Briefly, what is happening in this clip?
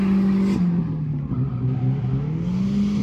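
Drift cars sliding through a hairpin, engines revving up and down over and over with tyres squealing.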